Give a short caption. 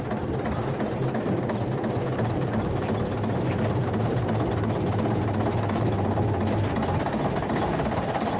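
Heavy vintage AEC diesel engines running.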